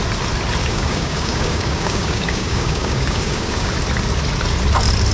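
Steady monsoon rain falling, an even hiss with scattered drop taps, and one short sharp click near the end.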